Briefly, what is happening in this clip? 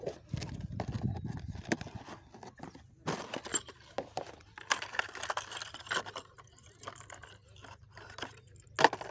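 Handling noise from a clear plastic tackle box and plastic container: scattered clicks, rattles and rustling, with a few sharper clicks, as the items are handled and pushed into a nylon tackle bag.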